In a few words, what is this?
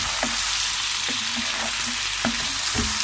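frying pan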